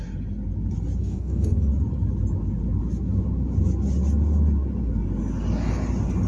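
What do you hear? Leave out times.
Car interior road and engine noise.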